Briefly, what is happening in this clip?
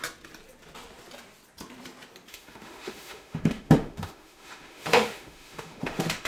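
A cardboard trading-card hobby box being opened by hand: the cardboard scraping and rustling as it is folded open, with scattered clicks and light knocks.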